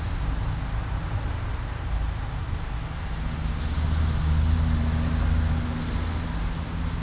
all the mornings of the ... - apr 2 2013 tue